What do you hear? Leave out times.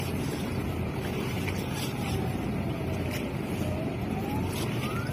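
Steady low rumble of harbour ambience at night.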